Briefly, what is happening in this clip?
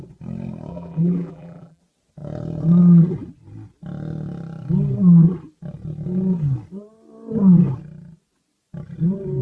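Male lions roaring again and again in a fight, two younger males against an older, weakened pride male. The calls are loud, each rising and falling in pitch, coming in quick succession with only short pauses.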